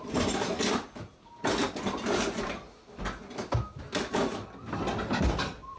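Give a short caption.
Metal utensils clinking and scraping against a crockpot and dishes as a cooked chuck roast is lifted out of the pot.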